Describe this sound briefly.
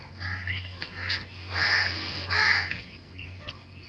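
Birds calling and chirping.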